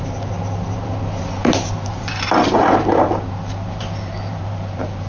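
A plastic spice shaker being handled on a stone worktop over a steady low hum: a sharp click about one and a half seconds in, then a knock and a short clatter about a second later.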